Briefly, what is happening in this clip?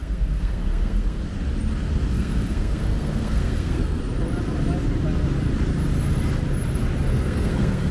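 Busy city street ambience: a steady rumble of road traffic with people talking nearby.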